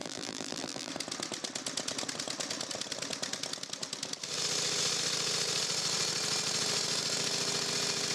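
A 1913 Triumph 498cc single-cylinder engine running with a rapid, even beat. A little under halfway through, the sound changes abruptly to the steadier hum and hiss of a Sunbeam 770cc V-twin engine running.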